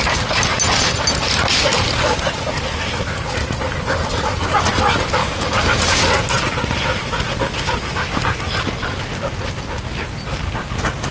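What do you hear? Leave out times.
German Shorthaired Pointers panting quietly.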